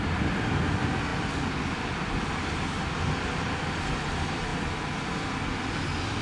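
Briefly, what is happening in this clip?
Heavy diesel earthmoving machinery, bulldozers pushing dirt, running steadily under load.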